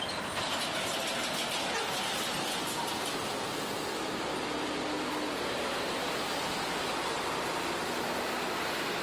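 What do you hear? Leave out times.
Road traffic with tour buses and trucks passing, and bus 'telolet' horns sounding their multi-note tunes.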